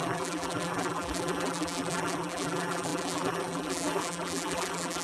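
Marble block-cutting saw running, cutting a marble block into slabs under pouring cooling water. A steady wash of splashing water and machine noise, with a low hum that pulses about twice a second.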